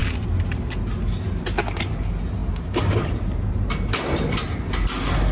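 Wire mesh rabbit cage rattling and clinking in a rapid run of short metallic clicks as it is handled to catch a rabbit, over a steady low rumble.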